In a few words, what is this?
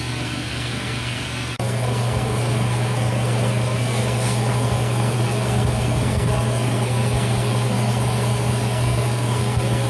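oven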